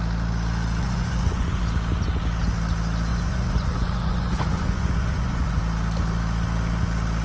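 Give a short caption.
A fish pond's paddlewheel aerator running with a steady, unchanging low motor hum.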